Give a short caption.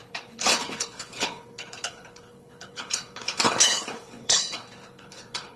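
Bursts of metal clicking and clinking as a hand wrench backs a bolt out of a bracket on a steel angle-iron bed frame.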